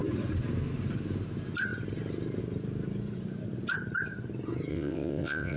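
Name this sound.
door lock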